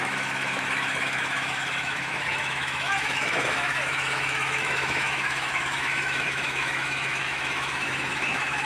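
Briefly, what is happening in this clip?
A fire engine running steadily, most likely driving its pump for the charged hoses.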